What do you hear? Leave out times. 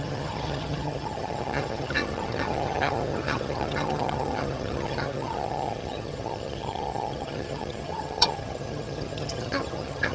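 Animal calls at a waterhole.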